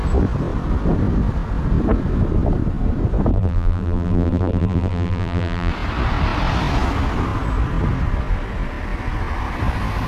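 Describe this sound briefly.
Road traffic at close range: cars passing one after another over a steady engine rumble.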